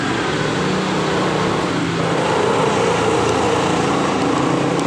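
A small engine running steadily in the background.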